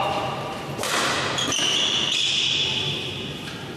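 A sharp crack of a badminton racket striking the shuttlecock about a second in, ringing briefly in a large hall, followed by court shoes squeaking on the floor for over a second as the players move.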